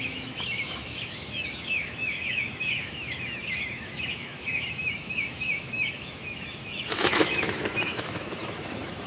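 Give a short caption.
A steady chorus of high, rapidly repeated chirping calls from small animals in the woods.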